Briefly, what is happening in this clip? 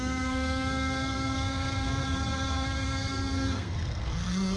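Gas engine of a 4-foot RC speed boat running at high revs, close up from on board, with a high, steady pitch.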